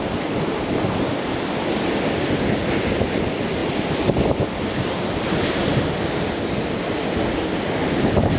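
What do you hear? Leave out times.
Sea surf breaking over rocks on a rocky shore.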